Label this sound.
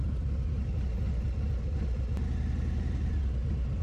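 motorcycle engine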